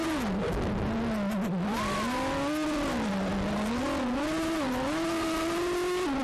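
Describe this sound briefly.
220-size FPV racing quadcopter with DYS SE2205 2300KV brushless motors and propellers whining in flight.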